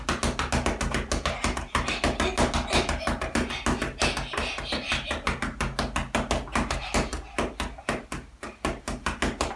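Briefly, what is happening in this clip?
Rapid, unbroken flurry of punches landing on a hanging Lonsdale heavy punch bag.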